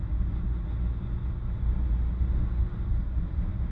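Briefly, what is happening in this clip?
Kawasaki Ninja 900 inline-four motorcycle engine running under way, heard from the rider's seat with heavy wind rush on the microphone.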